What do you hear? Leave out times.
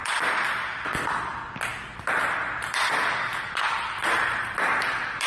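Table tennis smashes.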